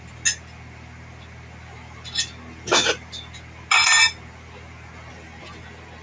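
Metal clinks and clanks from a cable pulley station being handled at its base: a light click under half a second in and another near the middle, then two louder clanks around two and a half and four seconds in, the second the loudest.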